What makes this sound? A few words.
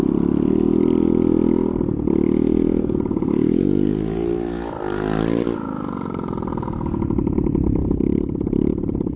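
scooter engine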